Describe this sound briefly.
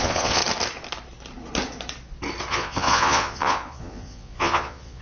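Plastic bag of Lego pieces crinkling as it is opened and handled.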